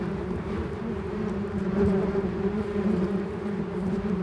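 Many yellowjackets buzzing around an underground nest that has just been dug open, a continuous droning hum. The swarm is agitated and defending the nest.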